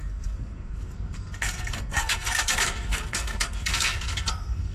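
Metal camping-stove parts clinking and scraping together as a one-burner stove's legs are shifted about in a stainless burner frame and pot support that it won't sit in properly. A quick, dense run of metallic clicks and clinks comes from about one and a half seconds in to about four and a half seconds in, over a steady low background rumble.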